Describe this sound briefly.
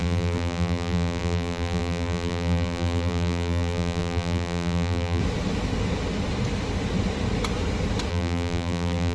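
Steady rumble of a car idling, heard from inside the cabin.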